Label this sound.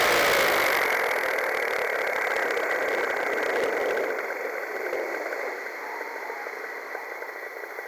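paramotor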